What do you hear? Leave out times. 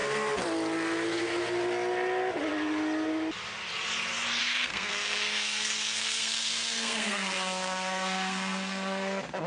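Racing cars at full throttle on a hillclimb, one after another.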